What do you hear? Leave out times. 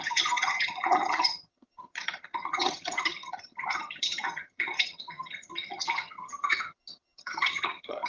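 Water poured from a can in a thin stream into a plastic water bottle, splashing and trickling steadily.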